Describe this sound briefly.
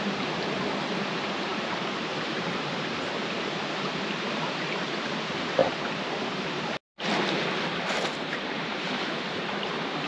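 Steady rush of flowing river water, even and unbroken.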